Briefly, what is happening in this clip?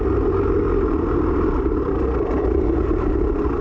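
Dirt bike engine, heard close up, revving up and dropping back several times in long swells over a constant loud drone.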